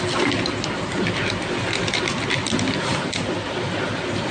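Crunchy twisted snack pieces tipped from a crinkly snack packet into a bowl: many light, scattered ticks of pieces dropping and shifting, with one sharper click a little past three seconds.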